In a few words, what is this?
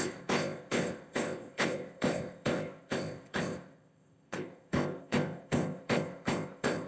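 hammer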